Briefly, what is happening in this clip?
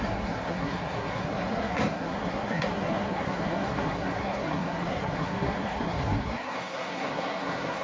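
Engines of the vintage M120.4 'Věžák' and M131.1 'Hurvínek' railcars running as the train pulls away slowly.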